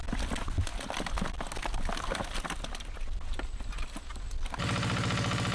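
Live fish poured from one plastic bucket into another, thrashing, slapping and knocking wetly against the plastic in a dense, irregular clatter. About four and a half seconds in this cuts off and a small engine runs at a steady drone.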